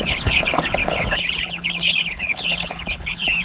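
A flock of three-week-old broiler chicks peeping constantly, many short high chirps overlapping.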